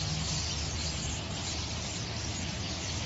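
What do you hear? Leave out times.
A large flock of birds perched in conifer treetops, calling all at once in a dense, unbroken chatter of many short high calls.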